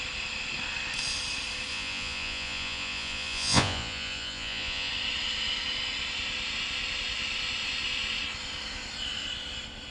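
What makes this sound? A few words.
welding arc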